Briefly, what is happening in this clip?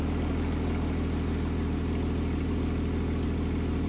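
Porsche Cayman S 3.4-litre flat-six with sports exhaust starting up.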